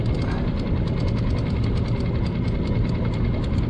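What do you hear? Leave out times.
Six-horsepower Mercury outboard motor running steadily, a constant low hum with a fast, even ticking over it.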